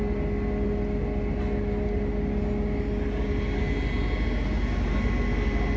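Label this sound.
fire truck engine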